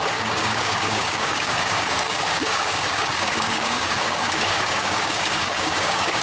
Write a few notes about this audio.
Focus on water, bells at 5, people talking nearby. Tech Note : Sony PCM-D100 internal microphones, wide position.